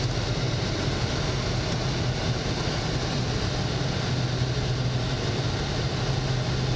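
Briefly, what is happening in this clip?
Cabin sound of a Dodge Charger with the 3.5-litre V6 cruising at a steady speed: a steady low engine drone under even tyre and wind noise.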